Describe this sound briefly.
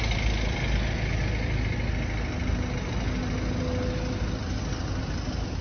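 Street traffic: motor vehicle engine noise with a steady low rumble.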